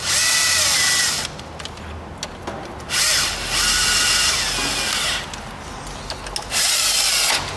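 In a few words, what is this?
cordless drill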